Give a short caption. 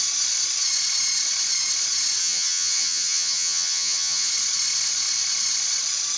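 A LEGO Mindstorms NXT motor turns the plastic gear train of a three-speed transmission model with a steady high whine.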